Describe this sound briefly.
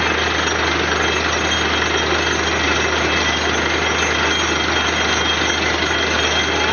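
Truck-mounted borewell drilling rig running while drilling: a loud, steady, unbroken machine din with a low hum beneath it.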